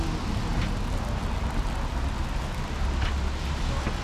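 Steady city street noise in the rain: a low rumble of traffic under an even hiss of rain.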